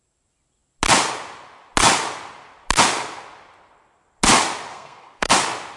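Five unsuppressed rifle shots from a Knight's Armament 10.5-inch short-barrelled AR rifle, fired at an uneven pace of about one a second, with a longer gap before the fourth. Each shot is a sharp crack followed by an echo fading over about a second.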